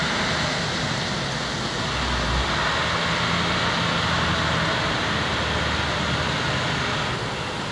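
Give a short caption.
Steady outdoor background noise with a faint low hum that comes and goes, like distant engines.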